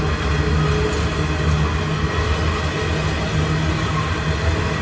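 Freight train of hopper wagons rolling past at steady speed: a continuous low rumble of steel wheels on rail.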